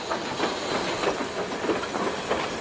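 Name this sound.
steam train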